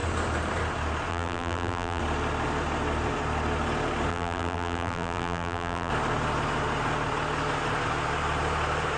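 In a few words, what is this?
diesel engine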